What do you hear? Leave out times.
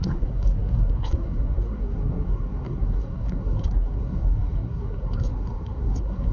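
Chewing gum worked close to the mouth, with irregular wet clicks and snaps, over the steady low rumble of a moving train carriage.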